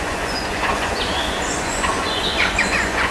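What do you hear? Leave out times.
Small birds chirping and singing, over a low steady rumble from a steam train approaching in the distance.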